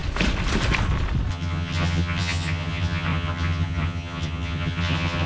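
Heavy wind buffeting and rumble on a GoPro action camera's microphone while riding a trail, with scattered knocks and rattles through it.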